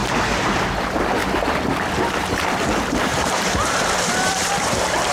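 Pool water splashing and churning as swimmers thrash and play, with many short slaps of water throughout. A few brief high voice cries rise and fall about four seconds in.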